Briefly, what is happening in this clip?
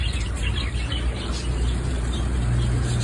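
Small birds chirping continually, many quick high chirps overlapping.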